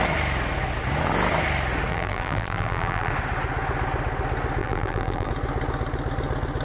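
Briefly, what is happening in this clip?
1998 Harley-Davidson Ultra Classic's fuel-injected Evolution V-twin idling steadily through its stock exhaust with a lumpy, even beat.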